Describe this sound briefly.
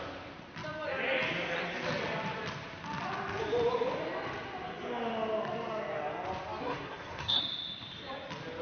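Indistinct chatter of several people in a large, echoing sports hall, with frequent short thuds of objects hitting the hard floor.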